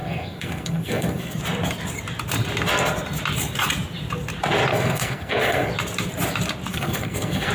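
Scattered small clicks and taps with short rustles, from hands working a small plastic electrical fitting and its wire; the sharpest clicks come about three and a half and four and a half seconds in.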